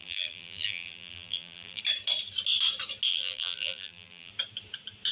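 A metal teaspoon clinking and tapping against glass: a scatter of light clicks, thickest between about one and a half and three and a half seconds in, as black salt is measured out and added.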